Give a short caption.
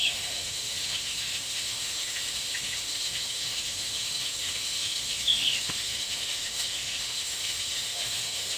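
Steady hiss from a wok heating over a wood-fired stove.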